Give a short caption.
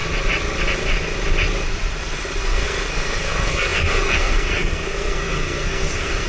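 Motorcycle engine running as the bike rides along, with wind buffeting the camera's microphone.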